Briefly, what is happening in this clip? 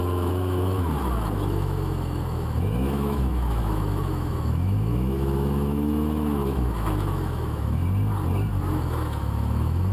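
Rock-crawler buggy's engine revving up and down in repeated throttle bursts as it works over the boulders.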